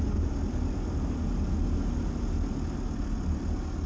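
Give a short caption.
Dacia Duster driving.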